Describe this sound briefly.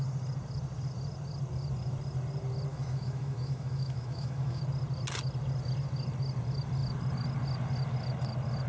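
Light twin piston-engine propeller aircraft taxiing at low power.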